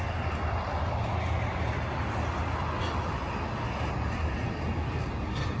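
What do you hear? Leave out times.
Intermodal freight train's stack cars and trailer flatcars rolling past: a steady low rumble of steel wheels on rail with faint scattered clicks.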